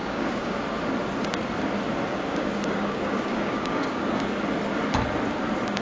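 Steady background din of a large exhibition hall, with a faint hum, a few scattered faint clicks and one knock near the end.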